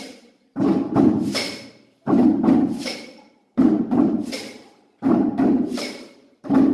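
Children's batucada played on everyday household objects: sticks and hands beating plates, lids and tubs. A short pattern of several strokes repeats about every second and a half.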